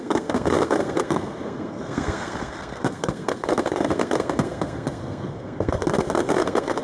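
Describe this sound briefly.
Aerial fireworks display: a dense, unbroken barrage of shells launching and bursting.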